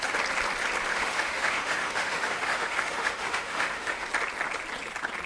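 Audience applauding: many hands clapping steadily, dying down near the end.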